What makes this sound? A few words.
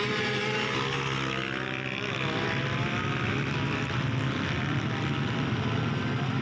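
motorcycle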